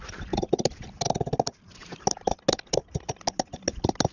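Irregular metallic clicks and taps, a dozen or more short sharp strikes, from hand tools working at the steel pin in the hub of a CAT 287C track loader's rear axle to free it.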